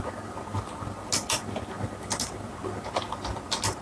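Computer keyboard keys clicking in a few sparse, irregular taps.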